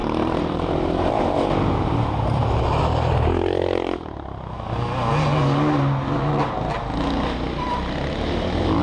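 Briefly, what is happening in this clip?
Motocross bikes riding the dirt track, several passes one after another, the engine note rising and falling as the riders work the throttle.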